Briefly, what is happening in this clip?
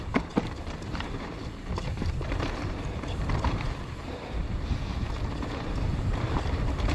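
Mountain bike descending a loose, rocky dirt trail at speed: wind buffets the microphone while the tyres crunch over gravel and the bike rattles with frequent sharp knocks over rocks and bumps.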